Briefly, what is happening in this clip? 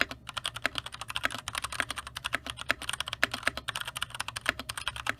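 Fast, continuous typing on a Mizar MZ60 60% mechanical keyboard in its stock state, with its factory tactile brown switches: a steady rapid clatter of keystrokes.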